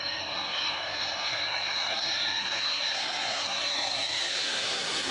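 Four-engine jet aircraft flying low on landing approach: a loud, steady jet roar with a high whine on top, the whine sinking slightly in pitch near the end as the aircraft passes.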